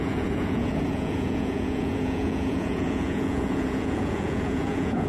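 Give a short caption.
An Italian-made IMT hydraulic rotary piling rig's diesel engine and hydraulics running, a steady low machine hum with a held tone.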